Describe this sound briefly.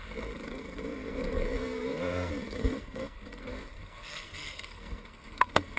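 Dirt bike engine ridden on a wooded trail, its pitch rising and falling over and over as the throttle is opened and closed, easing off a couple of times.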